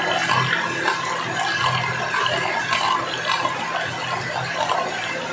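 Electric hand mixer running steadily, its beaters whipping a thin sugar-and-gelatin syrup in a glass bowl: a steady motor hum under a splashy, liquid whisking. The glaze is at an early stage, still runny and only starting to foam before it turns into a white whipped mass.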